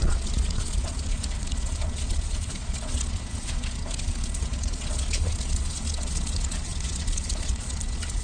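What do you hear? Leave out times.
Cardboard burning: a steady crackle of small sharp snaps over a low rumble of flame.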